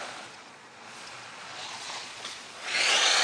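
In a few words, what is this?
breathing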